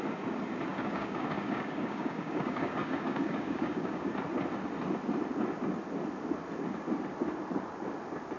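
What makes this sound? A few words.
steam locomotive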